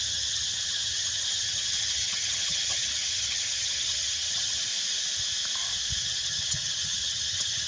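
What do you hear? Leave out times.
Steady, high-pitched chorus of insects droning without a break, with a few faint clicks now and then.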